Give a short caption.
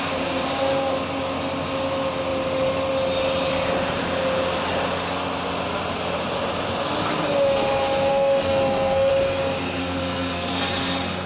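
Truck engine running at a steady speed with a steady hum, under rushing wind and road noise.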